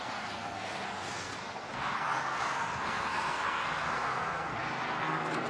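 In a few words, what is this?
aircraft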